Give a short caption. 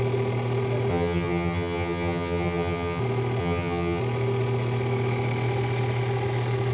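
Small water-cooled lapidary trim saw running steadily with a hum and a high grinding hiss as an agate is pushed through the blade.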